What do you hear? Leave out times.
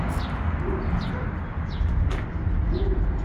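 Pigeons cooing over and over, with scattered short chirps from small birds.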